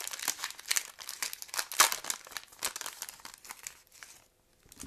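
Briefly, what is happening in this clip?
Wrapper of a 2006 Fleer Ultra football card pack being torn open and crinkled by hand: a brief crackle.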